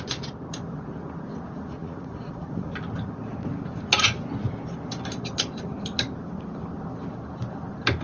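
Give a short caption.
Irregular light metallic clicks and clinks of hand tools and screws being worked at the pedal mount of a Veteran Lynx electric unicycle, about a dozen spread out over a faint low steady hum.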